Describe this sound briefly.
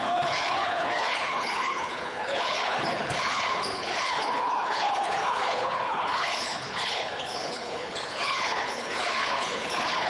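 Basketball bouncing on a hardwood gym floor during play, with many short impacts over a steady mix of voices from players and spectators, echoing in a large gym.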